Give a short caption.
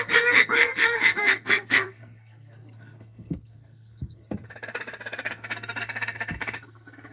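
A hunter blowing a duck call.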